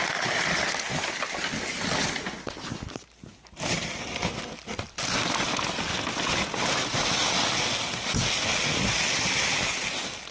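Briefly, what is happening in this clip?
Plastic bags and bubble wrap crinkling and rustling as packing material is handled and pulled out of a box.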